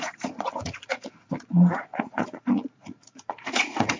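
Cardboard shipping case being opened by hand: a run of short, irregular scrapes, rustles and taps as the flaps are pulled back and the box is handled and turned.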